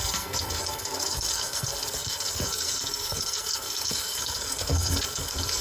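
Kitchen faucet running steadily into the sink and draining away, a leak test of the freshly reassembled drain connections under the sink. A low thump about four and a half seconds in.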